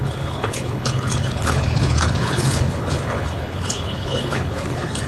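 Eating by hand: soft chewing and small clicks of fingers and food against plates, with one sharper click about two seconds in, over a low steady hum.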